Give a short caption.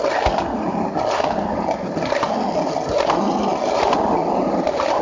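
Skateboard wheels rolling steadily over a concrete path, a continuous rolling hum with many small clicks.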